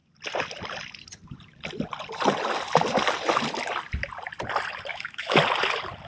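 Water splashing in irregular bursts as a hooked striped bass thrashes at the surface beside a boat, loudest about three and five and a half seconds in.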